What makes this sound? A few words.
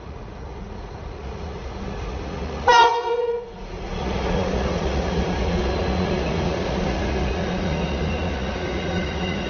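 train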